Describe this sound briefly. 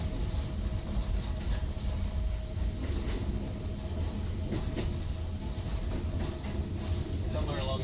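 Hakone Tozan Railway electric train running on mountain track, heard from inside the driver's cab.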